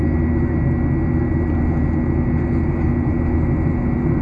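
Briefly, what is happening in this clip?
Steady cabin noise of a Boeing 737-800 in flight, heard inside the cabin beside its CFM56-7B turbofan engine: a low, even drone of engine and rushing air with a thin, steady high whine over it.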